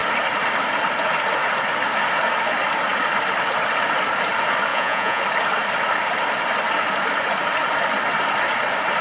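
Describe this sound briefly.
Steady, even rushing of water, with no distinct lapping sounds standing out.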